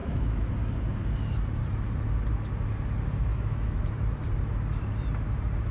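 Low rumble of wind buffeting the microphone, with a bird's several short, high chirps between about a half and four and a half seconds in.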